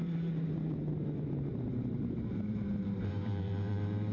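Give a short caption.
Racing kart engine heard close up from onboard.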